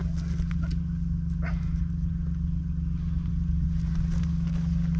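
A steady low hum, with a few light knocks about a second apart near the start as a wooden hut on a wheeled chassis is pushed and turned by hand.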